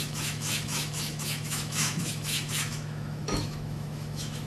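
Trigger spray bottle of carpet stain spotter squeezed rapidly, about four short hissing squirts a second onto the carpet. The squirts stop a little over halfway through, followed by a single click.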